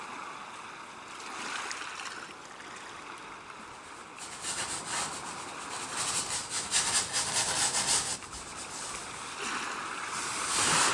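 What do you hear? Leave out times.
Paintbrush rubbing oil paint onto canvas.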